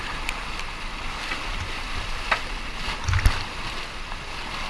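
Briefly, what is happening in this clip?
Whitewater rushing through a rocky creek rapid, heard close up from a kayaker's mounted camera with water splashing over the housing. A few sharp knocks and splashes stand out from the steady rush.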